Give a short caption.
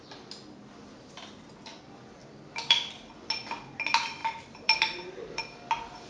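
A spoon tapping and scraping against the inside of a small glass jar to knock out the last of the yogurt.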